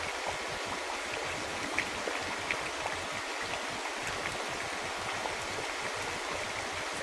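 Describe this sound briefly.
Steady rain falling, an even hiss with the scattered patter of individual drops striking a surface.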